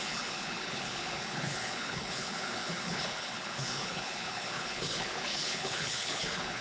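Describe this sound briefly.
Vacuum cleaner running steadily through its hose wand, sucking up drilling debris around the holes in a plastic tote lid.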